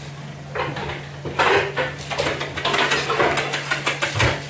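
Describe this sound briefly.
Puppy's claws clicking and scraping on a wooden tabletop as it shifts about.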